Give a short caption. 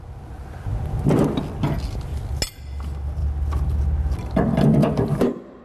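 Irregular clanks, knocks and rattles of metal parts and hoses being handled as an A/C accumulator and its aluminium line are pulled off a truck firewall and the wiring harness is worked loose, with rustling between the knocks and two brief dropouts.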